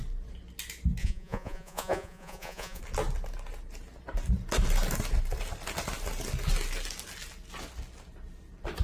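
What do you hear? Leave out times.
Cardboard blaster box of baseball card packs being handled and opened, and the wrapped packs tipped out, rustling and crinkling in irregular bursts with a few light knocks.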